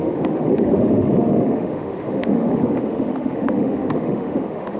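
Rolling thunder rumbling and slowly fading, with scattered sharp ticks over it.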